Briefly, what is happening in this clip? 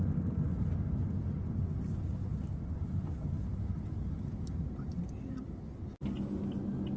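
Road and engine rumble heard from inside a moving car: a steady low drone that slowly eases off.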